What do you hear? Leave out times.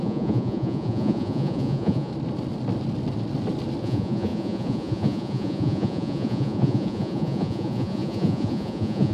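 Heavy rain pounding on a pickup truck's roof and windshield, heard from inside the cab as a loud, steady rush with many small sharp taps, over the low rumble of tyres on the wet highway.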